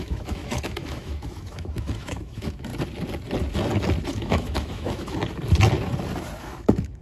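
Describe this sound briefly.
A box being handled and dragged: a run of crackling, scraping and knocking.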